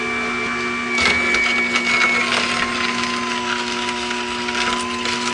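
Slow masticating juicer running with a steady motor hum; from about a second in its auger crunches cucumber pieces pushed down the chute, with crackling and sharp clicks over the hum.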